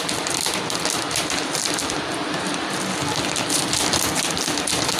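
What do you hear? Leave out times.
Thin plastic bags worn over the hands as gloves crinkling and crackling in quick irregular rustles as the hands press and roll soft mashed potato into a ball.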